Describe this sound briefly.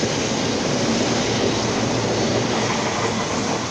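Ex-Tokyo Metro 6000-series electric commuter train pulling away from a platform.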